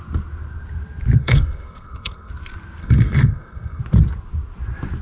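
Channel-lock pliers working the cap of a brass water pressure reducing valve during reassembly, giving a few sharp metal clicks and clanks: the loudest about one and a half seconds in, more around three seconds and again near four.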